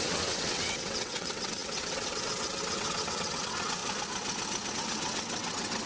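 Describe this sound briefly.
Steam road vehicles in a rally parade passing close by, among them a Sentinel steam waggon.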